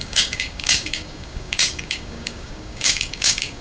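Plastic clicks of a LEGO brick toy pistol's mechanism being worked: about six sharp clicks at uneven intervals, with fainter ticks between.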